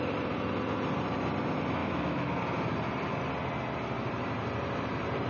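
Truck engine running steadily at low revs, heard from inside the cab while the truck drives slowly.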